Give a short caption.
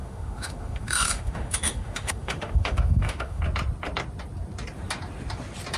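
Scattered clicks and metallic knocks of metal parts being handled as heatsink-cooled thermoelectric generator modules are fitted against a stovepipe.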